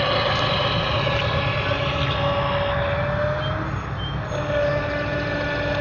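Electric motor of a 3S brushless RC speed boat running as the boat makes drive-bys, a steady pitched whine. It grows fainter to its quietest about four seconds in, then louder again as the boat comes back.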